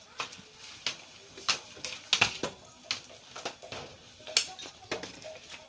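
Scattered sharp knocks and clicks from knives and utensils working on a hard surface while a duck is cleaned and cut, about a dozen at uneven intervals.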